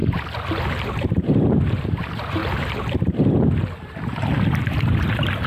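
Floodwater sloshing around the legs of people wading through it, coming in uneven surges, mixed with wind rumbling on the phone's microphone.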